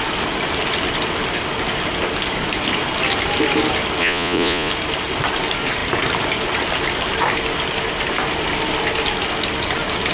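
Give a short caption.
Steady hiss of heavy rain mixed with battered banana pieces sizzling in hot oil in a wok.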